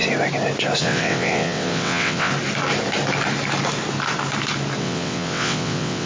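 Glossy magazine pages handled and turned by hand: quiet paper rustling with scattered small ticks and crinkles.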